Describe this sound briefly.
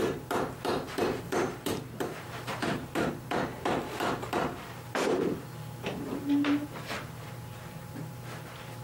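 A wooden mallet striking a hot iron rod clamped in a blacksmith's leg vise. A few scattered taps come first.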